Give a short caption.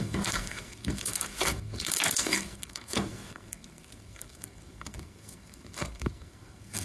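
Thick pink slime squeezed and kneaded by hand, giving irregular sticky crackles and pops.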